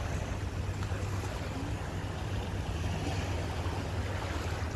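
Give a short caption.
Shoreline ambience: a steady low rumble of wind on the microphone over a faint wash of water noise.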